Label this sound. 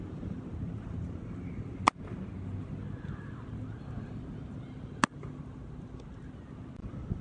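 catcher's mitt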